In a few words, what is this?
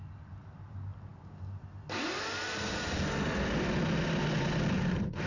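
electric chainsaw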